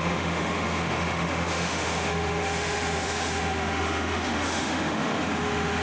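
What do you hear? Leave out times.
Daewoo Solar 55V mini excavator's diesel engine running steadily while the boom and arm are worked.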